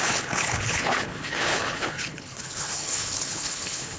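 Battered fish frying in hot oil in a steel kadai, a steady high sizzling hiss that sets in about halfway through, after a couple of seconds of irregular wet clicks.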